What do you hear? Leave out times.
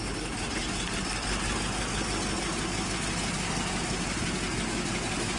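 Tractor diesel engine running steadily, with a constant hiss over it.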